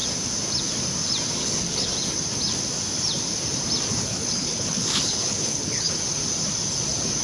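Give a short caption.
Tropical forest ambience.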